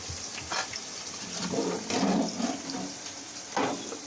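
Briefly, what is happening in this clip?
Metal utensil clinking, knocking and scraping against pots and a frying pan as food is stirred on a gas stove, over a faint sizzle of frying.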